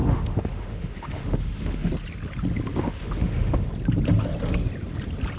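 Wind buffeting the microphone in a steady low rumble, with choppy water lapping and knocking against a kayak's hull in scattered small slaps.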